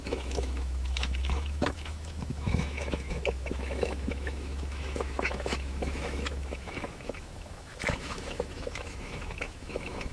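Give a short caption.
A person biting into and chewing a crispy chicken burger with bacon, faint, with a small crunch at the bite and scattered soft crunches and mouth clicks while chewing.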